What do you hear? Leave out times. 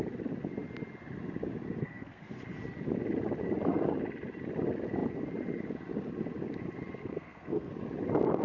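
Gusty wind buffeting the microphone, swelling and easing, with a faint steady high whine underneath.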